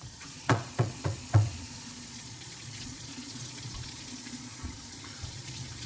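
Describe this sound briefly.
Kitchen faucet running into a stainless steel sink as a reusable K-Cup filter is rinsed out.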